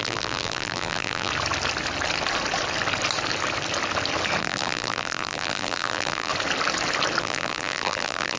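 Curry bubbling at a steady boil in an open kadai, a continuous hissing bubbling sound. Two sharp clicks stand out, one about a third of the way in and another shortly after.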